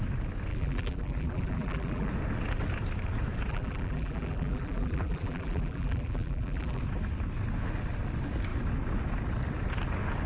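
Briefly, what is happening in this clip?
Wind buffeting the microphone of a camera riding on a moving mountain bike: a loud, steady rumble, with many small clicks and rattles scattered through it.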